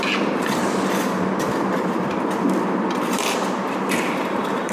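A few light metallic clicks and scrapes as a thin metal pick works at the barrel of a microscope objective lens, over a steady background hiss and hum.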